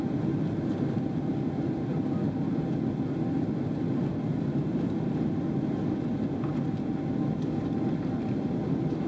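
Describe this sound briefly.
Steady cabin noise inside a Boeing 777-300ER climbing out after takeoff: the even rumble of its GE90 engines and the airflow, with a faint steady hum above it.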